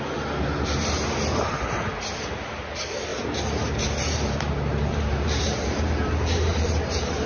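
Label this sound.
spray can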